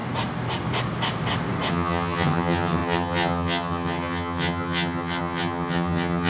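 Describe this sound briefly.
European hedgehogs courting.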